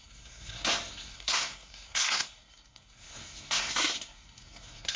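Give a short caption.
Shovels scraping and crunching into a dry sand-and-cement pile on the ground as it is turned over by hand for concrete.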